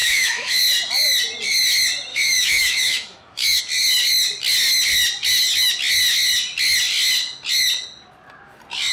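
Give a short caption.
Sun conures screeching over and over, harsh shrill calls in quick succession with a few brief pauses.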